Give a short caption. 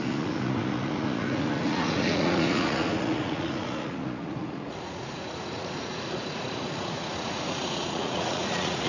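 An engine running steadily close by.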